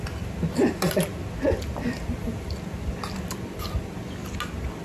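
Metal spoon clicking and scraping against a ceramic plate while a man eats, with chewing and a couple of short hums from his throat about a second in.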